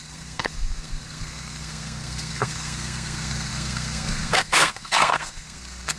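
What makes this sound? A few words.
shovel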